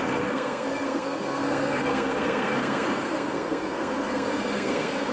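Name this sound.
vacuum cleaner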